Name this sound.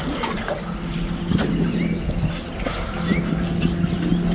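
boat motor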